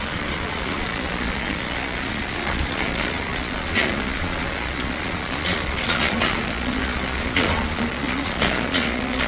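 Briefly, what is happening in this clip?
A rain shower with small hail, with scattered sharp ticks of hailstones and drops striking surfaces over a steady hiss of rain.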